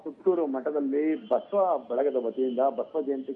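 Speech only: a man narrating continuously.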